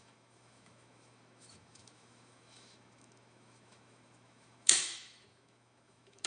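Hand pop-riveter working a steel rivet through a snowmobile slide rail: faint ticks, then one sharp loud snap about four and a half seconds in and a lighter click near the end, over a faint steady hum.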